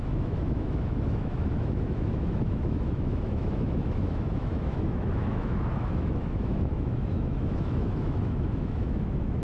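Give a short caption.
Steady wind buffeting the microphone of a moving scooter, with a vehicle engine running underneath.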